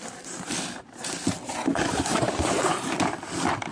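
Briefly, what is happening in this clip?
Cardboard shipping case being opened by hand: packing tape tearing and box flaps scraping and rustling, in irregular strokes of rasping and crinkling.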